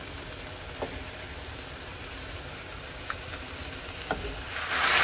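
Thin-sliced beef simmering in its beer marinade in a nonstick skillet: a low, steady bubbling hiss with a few light clicks of a fork against the pan. Near the end a much louder frying sizzle takes over, the sound of the meat searing once the liquid has cooked off.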